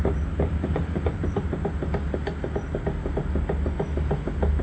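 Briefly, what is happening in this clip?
Small fishing boat's engine running on the water, a steady low rumble with a rapid knocking beat.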